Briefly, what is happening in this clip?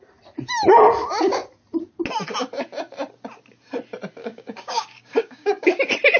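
A baby laughing in short repeated bursts while a small dog barks.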